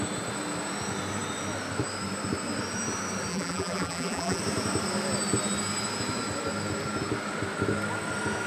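High whine of a small electric model aircraft's motors, its pitch rising and falling as the throttle changes, over a steady wash of exhibition-hall noise.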